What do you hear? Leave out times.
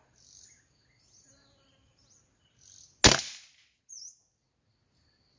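Small birds chirping in the trees.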